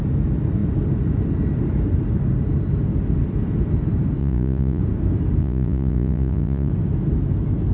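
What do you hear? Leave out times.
Jet airliner's engines and cabin noise heard from inside the cabin.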